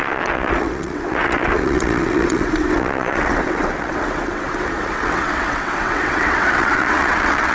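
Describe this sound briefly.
Wind rushing over the microphone of a camera on a moving bicycle, mixed with road and traffic noise, rising and falling in gusts; a few faint clicks.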